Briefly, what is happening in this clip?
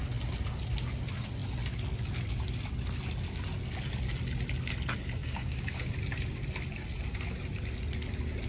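Stone-column garden fountain running: water trickling and splashing down dark stone columns into a shallow pool, a steady patter throughout.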